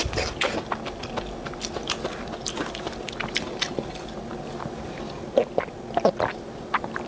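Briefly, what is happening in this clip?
Close-up chewing and crunching of skewered food, with wet mouth clicks.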